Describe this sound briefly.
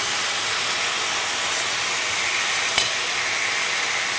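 Seasoned chicken wings sizzling steadily as they brown in a hot pot with no liquid added. A metal spoon stirs them, knocking against the pot a few times.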